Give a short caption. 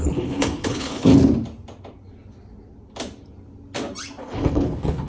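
An interior door being worked open and shut.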